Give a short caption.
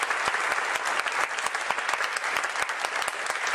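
Concert audience applauding, steady and unbroken.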